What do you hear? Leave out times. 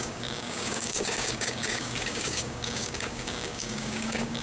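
Hand-sewing a paper signature with waxed thread: scattered small clicks and paper rustling, with three short rasps as the thread is pulled through the holes in the paper.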